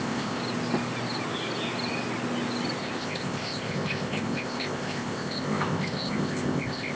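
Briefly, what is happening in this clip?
Open-field countryside ambience: a steady low hum under a regular series of short high chirps.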